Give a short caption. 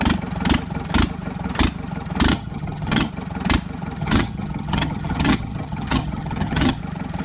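Yanmar US45 tractor's four-cylinder diesel engine running.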